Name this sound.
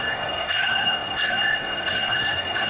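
crossing bell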